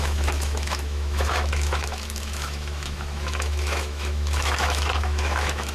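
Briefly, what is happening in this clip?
Clear plastic bag of toy kitchen parts crinkling in a series of irregular rustles as it is handled, over a steady low hum.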